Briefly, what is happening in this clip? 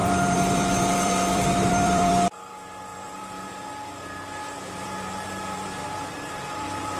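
Cordless stick vacuum running with a steady whine as it is pushed over a wooden floor.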